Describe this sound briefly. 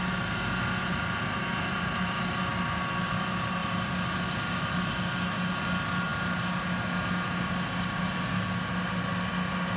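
A river towboat's diesel engines running in a steady drone as it pushes a string of barges, with a constant low hum.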